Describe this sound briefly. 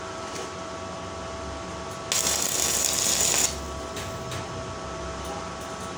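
Stick (arc) welding of thin steel strip.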